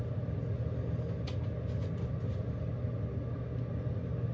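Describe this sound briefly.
Steady low rumbling hum of background machinery, unchanging throughout, with a few faint clicks scattered through it.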